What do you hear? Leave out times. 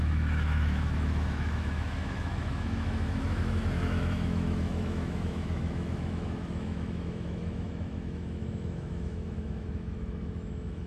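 Motor vehicle engine running steadily.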